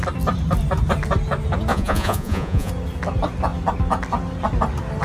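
Backyard hens clucking: a long string of short, repeated clucks, coming thicker in the second half.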